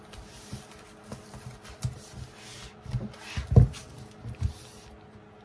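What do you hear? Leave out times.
Shrink-wrapped hardcover albums being handled and set down on a table: a series of soft knocks and thumps with plastic rustling.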